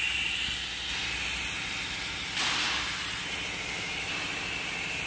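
Steady air hiss in a CNC plasma-cutting shop, with a short louder burst of noise about two seconds in as the thin cut sheet-steel parts are handled.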